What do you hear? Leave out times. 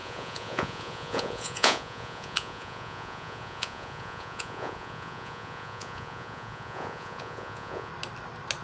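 Intermittent clicks, taps and scrapes of small metal parts and hand tools being handled while a tire inflator gauge is put back together.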